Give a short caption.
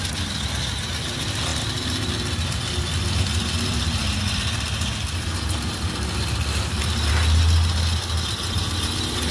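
Small electric drive motors and Meccano gear train of a model traction engine whirring steadily as it drives along, its pitch shifting a little, over a low rumble.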